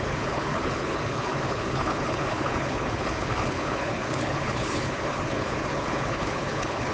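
Citroën car driving at steady speed, its engine and road noise heard from inside the cabin as a constant, even drone.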